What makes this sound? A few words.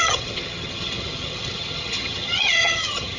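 cat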